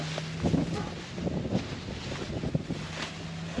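An engine running with a steady hum, under wind buffeting the microphone, with scattered rustles and knocks from a cardboard box of small flags being handled.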